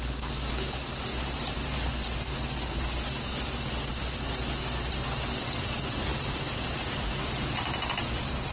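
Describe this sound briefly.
Chopped red onion sizzling as it fries in oil in a stone-coated pot, stirred with a wooden spoon that scrapes and taps against the pan, over a steady low hum.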